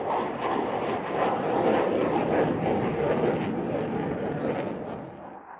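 Loud jet noise with a rough crackle from an F-15 Eagle's twin turbofan engines as the fighter flies past; the sound fades away near the end.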